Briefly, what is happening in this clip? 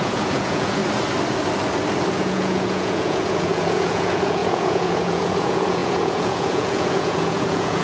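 Steady roar of heavy surf and whitewater from giant breaking waves.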